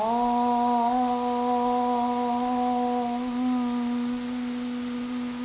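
A woman's voice chanting a long Om: one sustained note that slides up briefly at the start, then holds steady for nearly six seconds before stopping.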